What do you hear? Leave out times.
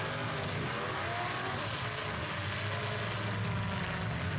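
Several demolition derby cars' engines revving hard, their pitches climbing and falling over one another, with a few sharp knocks.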